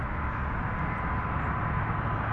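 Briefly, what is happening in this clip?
Jet airliner on approach to land, its engines a steady low rumble and hiss that grows gradually louder, with a thin steady whine.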